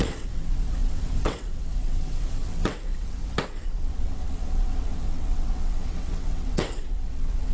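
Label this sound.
knocking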